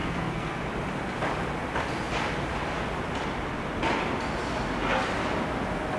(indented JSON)
{
  "title": "Kaohsiung Station - Train traveling through",
  "date": "2012-03-29 17:05:00",
  "description": "Train traveling through, Sony ECM-MS907, Sony Hi-MD MZ-RH1",
  "latitude": "22.64",
  "longitude": "120.30",
  "altitude": "5",
  "timezone": "Asia/Taipei"
}